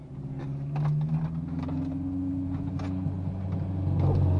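Ford Explorer Sport Trac's V6 engine running while driving, heard from inside the cab. It climbs in pitch as the truck picks up speed, holds steady, then drops in pitch near the end as it eases off.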